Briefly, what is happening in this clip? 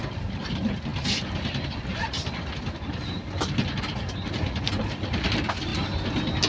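Steady engine and road noise of a moving vehicle on a concrete road.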